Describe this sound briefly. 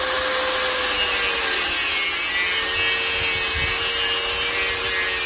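An electric power tool's motor runs steadily with a hissing, abrasive cutting or grinding noise.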